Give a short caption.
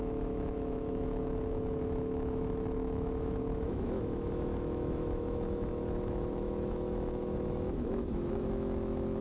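The V4 engine of an Aprilia RSV4 RF sports bike running through an SC-Project CRT exhaust at a steady cruise.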